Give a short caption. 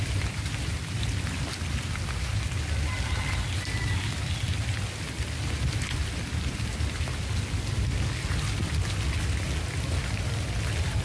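Light rain pattering and dripping on leaves, with scattered sharp drip clicks over a steady low rumble.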